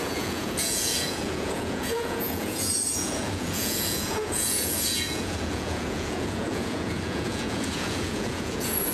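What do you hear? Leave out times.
Freight train cars rolling on the rails, with a steady rumble and wheel squeal that comes and goes in high-pitched spells.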